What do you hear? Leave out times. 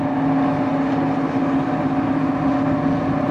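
Class 55 Deltic diesel locomotive hauling a train of coaches past, the wheels clicking over the rail joints.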